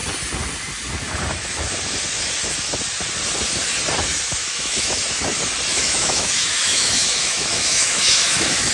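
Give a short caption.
Steam hissing from two steam locomotives standing ready to leave, LMS Black Five 44806 and rebuilt West Country Pacific 34028 Eddystone.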